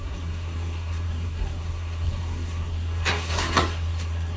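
A steady low hum throughout, with a short clatter of a serving spoon and clay kulhad cups about three seconds in as the tomato chaat mixture is spooned into the cups.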